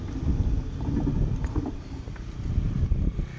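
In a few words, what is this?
motorbike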